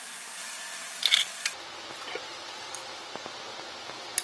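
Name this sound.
spoon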